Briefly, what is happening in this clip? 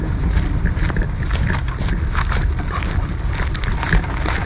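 Outrider Coyote electric ATV rolling over rough ground: a steady low rumble with wind on the microphone and scattered small crunches and ticks.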